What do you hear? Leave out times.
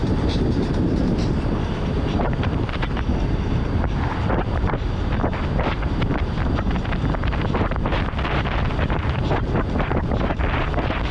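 Heavy wind buffeting the microphone of a camera riding on a moving electric scooter: a steady, loud rumble broken by constant irregular gusts.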